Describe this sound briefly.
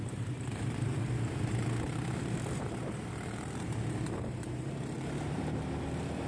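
ATV engines running steadily: the quad bike being ridden and others close by in the group.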